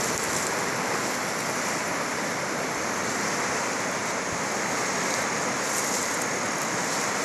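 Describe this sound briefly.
Steady rushing noise of water, even and unbroken, with a few faint ticks.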